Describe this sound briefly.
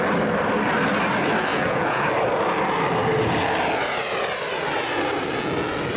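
Lockheed Martin F-22 Raptor's twin Pratt & Whitney F119 afterburning turbofans running at full power with afterburners lit: a loud, steady, rough jet noise.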